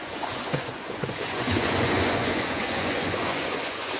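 Small waves breaking and washing onto a sandy beach, with wind on the microphone. The sound swells louder about one and a half seconds in.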